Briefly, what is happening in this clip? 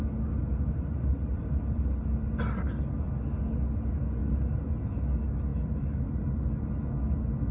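Airliner cabin noise: the jet engines and airflow make a steady low rumble.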